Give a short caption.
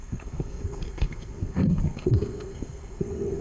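Scuba diver's breathing through a regulator, heard underwater through a camera housing: a muffled, low rumble of exhaled bubbles with scattered clicks.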